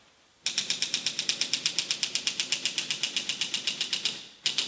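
Typewriter keys struck in a fast, even run of about ten keystrokes a second, after a single click. The run ends with two louder strikes.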